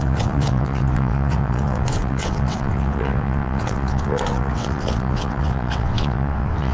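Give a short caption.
Raccoon chewing dry pet-food kibble: a steady run of sharp crunches and clicks throughout, over a steady low hum.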